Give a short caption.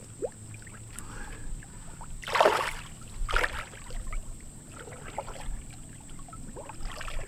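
Water splashing and sloshing in the river shallows as a catfish is held in the water and released, in several irregular splashes.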